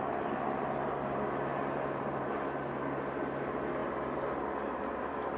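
Steady engine drone with a constant low hum.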